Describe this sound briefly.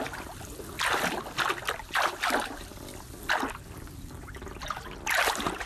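A person splashing and dabbling in swimming pool water: irregular trickling and sloshing, broken now and then by heavier splashes.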